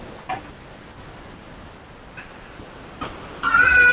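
Mostly near-silent room tone with a few faint clicks, then near the end a faint, short, high-pitched call at a steady pitch.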